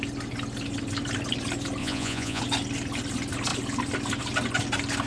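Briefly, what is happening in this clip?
RV antifreeze being poured from a plastic jug into the drum of a Splendide washer-dryer combo.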